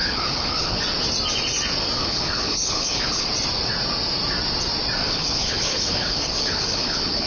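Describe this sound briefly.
Forest ambience: a steady high insect drone with scattered short bird chirps and a few longer, lower calls from further off.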